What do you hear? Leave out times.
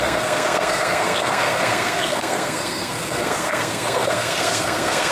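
Water sloshing and splashing as African bull elephants wade and jostle in a dam.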